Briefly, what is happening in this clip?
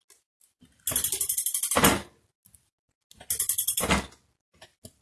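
Ratchet wrench clicking in four short bursts of rapid clicks, with a few single knocks between them, as the disc brake caliper bolts are tightened with the brake lever held.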